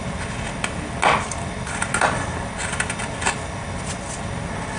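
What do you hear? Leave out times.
Small carving blade cutting into a hand-held block of wood.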